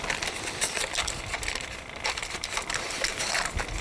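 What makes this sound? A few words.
handling noise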